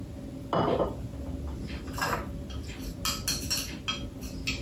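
A glass bottle set down on a stone counter with a single knock less than a second in. Then a metal spoon stirring an oily paste in a small glass bowl, with many quick light clinks against the glass.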